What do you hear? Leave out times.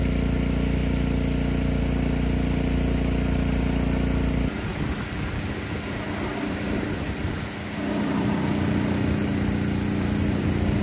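Gas pressure washer's Honda engine running steadily while its wand sprays a jet of water that hisses against metal siding.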